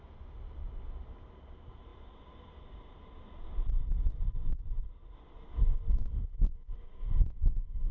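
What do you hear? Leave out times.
Electric multiple-unit passenger train on the rails.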